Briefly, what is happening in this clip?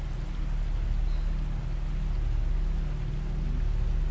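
Ambient background soundtrack.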